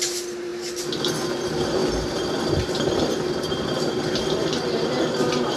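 Hand-turned stone quern grinding black gram: a continuous, uneven gritty rumble of stone rubbing on stone, starting about half a second in.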